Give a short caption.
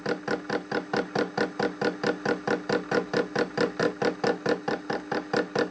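Lathe running at about 250 rpm with a steady hum, its cutting tool taking an interrupted cut on the uneven rim of a flywheel blank.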